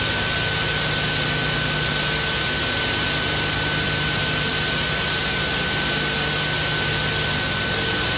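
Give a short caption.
Steady hiss with a low hum and a faint high whine: background noise from an old video tape transfer, unchanging throughout, with no tool or engine sounds.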